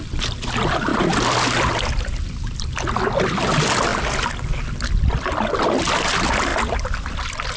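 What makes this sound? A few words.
kayak paddle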